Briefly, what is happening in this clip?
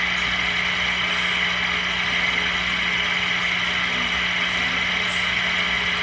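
A machine running steadily: a low hum under an even hiss.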